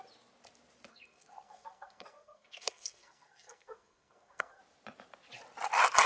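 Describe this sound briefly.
Domestic hens clucking intermittently, mixed with knife cuts and knocks on a wooden cutting board.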